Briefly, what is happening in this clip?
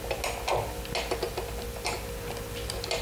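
A dozen or so small, irregular metal clicks and taps as throttle cable fittings are handled and seated at a motorcycle's twist-grip throttle, over a steady low hum.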